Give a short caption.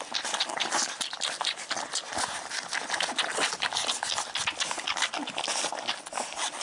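Newborn Shar-Pei puppies nursing: rapid wet suckling and smacking clicks, with occasional thin squeaks and whimpers.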